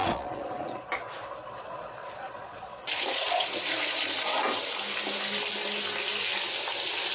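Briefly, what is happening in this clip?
Pork belly pieces frying in oil in a nonstick pan.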